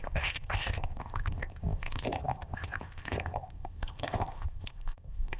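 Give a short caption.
Underwater water noise picked up by a diver's camera.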